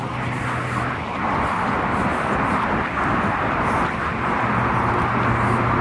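Steady outdoor background rumble, with a low hum that fades in about four and a half seconds in and holds.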